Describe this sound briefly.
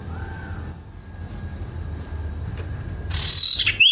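Female common iora (cipoh) calling.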